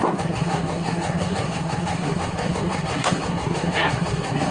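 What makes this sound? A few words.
bandsaw mill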